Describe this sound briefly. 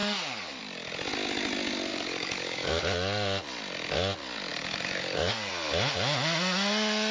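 Stihl MS462 C-M two-stroke chainsaw cutting through logs at full throttle: two long steady cuts.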